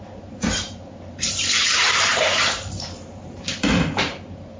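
Water poured from a glass into the stainless steel bowl of a food-processor cooking machine, a splashing pour of about a second and a half. It is followed about four seconds in by a sharp knock, the loudest sound, with a small click before the pour and another near the end.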